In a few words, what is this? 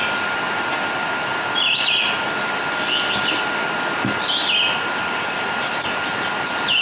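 bird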